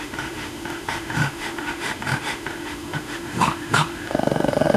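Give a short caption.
Pug growling at the photo of another dog on a computer screen.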